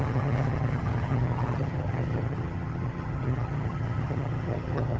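Suzuki GSR 750's inline-four engine running at a steady cruise through an aftermarket Yoshimura-style exhaust, its note holding one pitch, with wind rush over the helmet.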